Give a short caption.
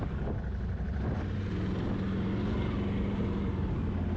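Can-Am Renegade 1000 quad's V-twin engine running under throttle while riding, its pitch rising and falling as the throttle changes.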